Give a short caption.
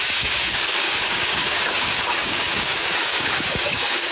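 Waterfall rushing: a loud, steady, even noise of falling water, with uneven low rumbles of wind buffeting the microphone.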